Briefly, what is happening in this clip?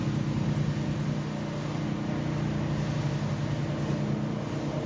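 An engine idling nearby: a steady low hum with a fast, even pulse.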